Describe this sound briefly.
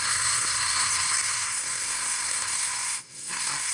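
Pneumatic engraving handpiece run by a GraverMach AT, buzzing steadily as it cuts lettering into a steel knife blade.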